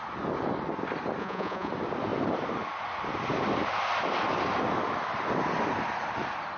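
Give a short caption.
Highway traffic passing at speed, cars and a semi-trailer truck, with tyre and engine noise swelling and fading as vehicles go by and one pitch falling as a vehicle passes. Wind buffets the microphone.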